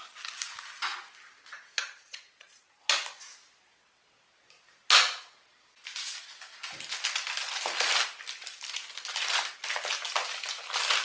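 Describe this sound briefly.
Cardboard box and paper packaging being opened and handled: irregular rustling and scraping with a few sharp clicks.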